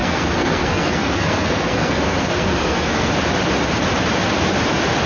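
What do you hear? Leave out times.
Rough sea surf breaking and washing over rocks: a steady, unbroken rush of water noise.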